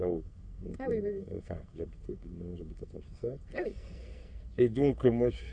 Court-St.-Étienne, Belgique - Hydrangeas cultivator
Thierry de Ryckel speaks about his passion and work. He's an Hydrangeas cultivator. His plant nursery has 30.0000 hydrangeas and hemerocalles.
Court-St.-Étienne, Belgium